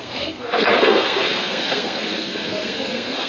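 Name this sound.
footsteps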